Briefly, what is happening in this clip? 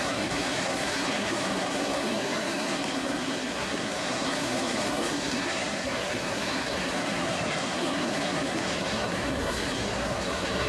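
Freight cars of a mixed manifest train rolling steadily past close by: a continuous rumble and clatter of steel wheels on the rails.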